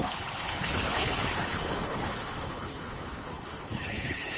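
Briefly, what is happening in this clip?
Motorcycle engine running as the bike pulls away along a road, with a low rumble throughout.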